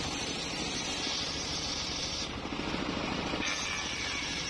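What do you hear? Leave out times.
Homemade table-mounted circular saw ripping waru wood into battens.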